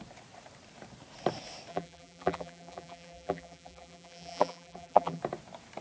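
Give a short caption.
Hand screwdriver driving screws into a Roomba 650's plastic cleaning-head housing: irregular small clicks and knocks of the metal tip and the hand against the screws and plastic.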